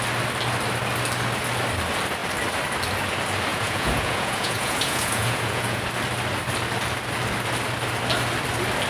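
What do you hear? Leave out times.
Steady rain falling: an even hiss with scattered drops tapping.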